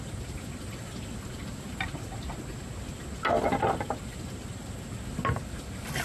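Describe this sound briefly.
Repeated sharp strikes of a hand tool, coming in quick groups of two to four with short pauses between.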